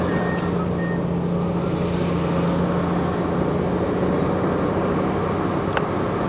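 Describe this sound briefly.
Diesel engines of heavy quarry earthmoving machines running steadily.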